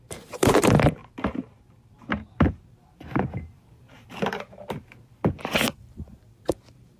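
Plastic packaging of Model Magic clay being handled: a dozen or so short crinkling and crackling noises with quiet between them, the loudest about half a second in.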